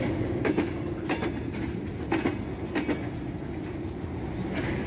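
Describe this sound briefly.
Covered freight box wagons rolling past close by: a steady rumble of wheels on rail, with wheelsets clicking over the rail joints in repeated clusters.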